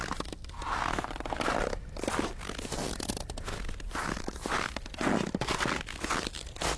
walking on the frozen sea, Parnu Bay
great feeling of walking on frozen waves when its -20C outside